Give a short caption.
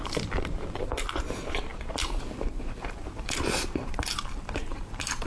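Close-miked chewing of a soft bread pastry with a crumbly coating and a mochi filling: a steady string of short mouth clicks and squelches.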